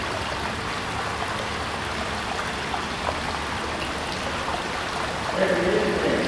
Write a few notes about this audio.
Stream and bike trail pass through this tunnel.